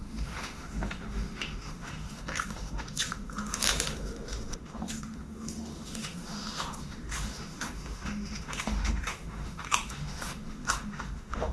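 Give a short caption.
Biting and chewing of a crispy Pizza Hut Melt (folded thin-crust pizza with chicken).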